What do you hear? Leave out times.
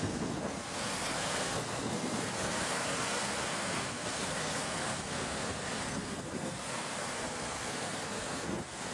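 Ocean waves washing, with wind buffeting the microphone.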